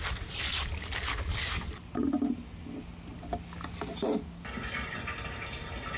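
Rolling plastic water carrier pulled across grass and fallen leaves, crackling, then a few sharp knocks as the hose is worked into its filler opening. A steady hiss runs for a couple of seconds near the end.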